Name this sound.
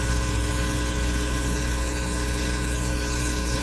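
mains hum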